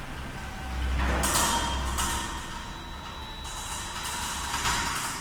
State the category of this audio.
Sound effects > Other